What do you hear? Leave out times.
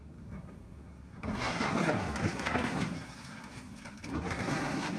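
Excavator bucket crushing the body of an old car: loud bursts of crunching, grinding sheet metal with sharp cracks.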